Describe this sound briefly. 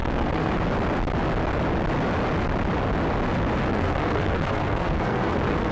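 Motor scooter riding along a road: a steady engine drone under loud, constant wind rush on the microphone, with no change in pace.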